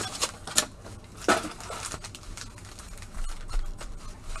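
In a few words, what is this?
card pack wrapper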